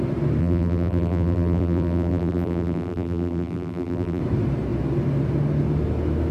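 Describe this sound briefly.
Scania K380 bus's six-cylinder in-line 380 hp diesel engine running as the bus drives.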